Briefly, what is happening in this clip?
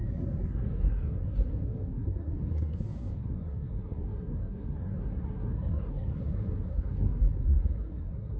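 Car driving at road speed, heard from inside the cabin.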